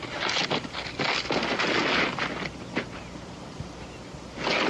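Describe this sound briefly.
Scattered scuffs and rustles.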